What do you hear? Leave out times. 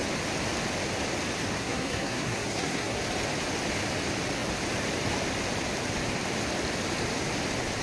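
Fast, shallow mountain river rushing over boulders and through white-water rapids: a steady, unbroken rush of water.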